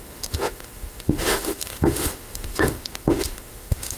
Sound effects > Objects / House appliances
Kitchen cooking sound recorded in stereo. Food simmering while stirred with wooden spoon